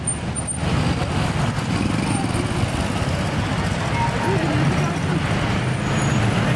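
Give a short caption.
Busy street traffic: a steady noise of passing vehicles and running engines, with voices of people nearby mixed in.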